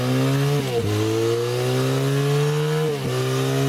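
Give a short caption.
Benelli Leoncino 500's parallel-twin engine breathing through a LeoVince LV 10 slip-on silencer, revving.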